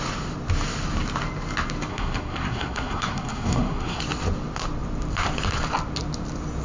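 Tarot cards being slid together and gathered up off a cloth-covered table: soft rustling and scraping with scattered light taps, and a few sharper clicks in the second half.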